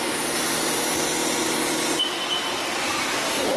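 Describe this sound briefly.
Haas SR-100 CNC sheet router running through its axis moves: a steady rushing machine noise.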